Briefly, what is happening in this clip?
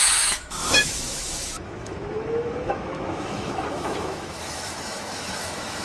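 Electric tram car running on rails.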